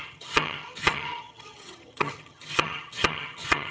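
Kitchen knife chopping watermelon on a wooden cutting board: a series of sharp knocks as the blade cuts through the fruit and hits the board, about seven strokes with a pause of about a second near the middle.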